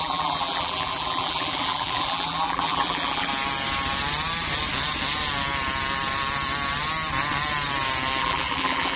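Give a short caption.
Homemade circular saw bench ripping a mahogany block: the machine runs loud and steady, its pitch repeatedly dipping and recovering as the blade takes the load of the wood being pushed through, over the hiss of the cut.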